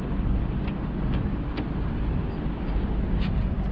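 A heavy vehicle's engine idling steadily with a low rumble, with a few faint light clicks over it.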